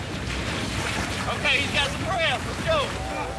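Outdoor boat-and-water noise with wind on the microphone as an inflatable outboard rescue boat comes ashore, with a few short, high shouted calls around the middle.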